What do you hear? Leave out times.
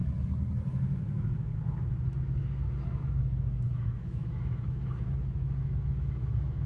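Steady low rumble of a car's engine and running gear heard from inside the cabin.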